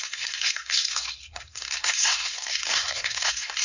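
Snack wrapper crinkling and tearing as it is opened by hand, with a couple of sharper crackles in the second half.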